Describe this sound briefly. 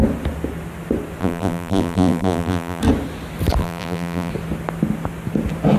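Knife blade scraping and cutting along the sealed edges of a cardboard phone box in a run of short, irregular scratching strokes.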